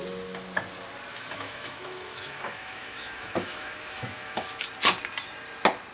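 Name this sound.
frying pan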